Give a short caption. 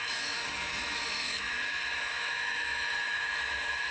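ТЧФ-2 cutter-sharpening machine running: its electric motor spins the abrasive wheel with a steady hum while the wheel grinds the teeth of a steel milling cutter under coolant. The harsh grinding rasp starts and stops again and again as the cutter is fed into and away from the wheel.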